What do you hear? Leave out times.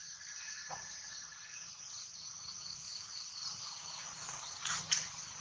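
Steady, high-pitched insect chorus in the trees.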